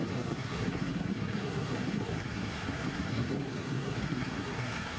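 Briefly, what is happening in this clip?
Vintage tractor engines running steadily.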